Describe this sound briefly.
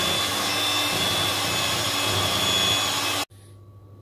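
Electric hand mixer running steadily, its beaters whisking cake batter in a bowl, with an even motor whine.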